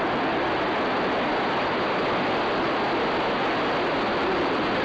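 Steady rushing of water, an even unbroken roar like a waterfall or fast stream.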